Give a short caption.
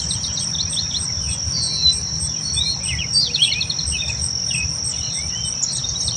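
Songbirds chirping and singing in short scattered phrases over a steady high-pitched insect drone and a rapid, even insect pulse, with a low rumble underneath.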